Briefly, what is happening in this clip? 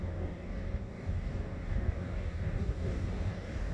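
Wind buffeting the microphone.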